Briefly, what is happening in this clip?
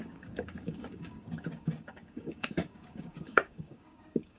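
Scattered light taps and clicks of hands working at a kitchen counter, handling baguette slices and utensils while preparing cinnamon-sugar toast.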